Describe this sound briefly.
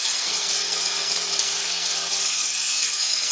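Table saw running steadily and cutting a small block of wood that is pushed through the blade on a sliding crosscut guide.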